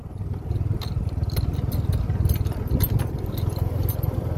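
Vehicle travelling over a bumpy dirt field track: a steady low rumble with scattered rattles and clicks.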